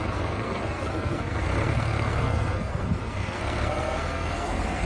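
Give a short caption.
Road traffic on a snow-covered street: cars driving past one after another, swelling and fading, over the steady low hum of a heavy engine running nearby.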